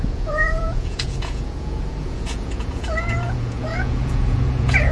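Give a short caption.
Kittens mewing: a run of about six short, high-pitched mews, some with a falling pitch, over a low steady rumble.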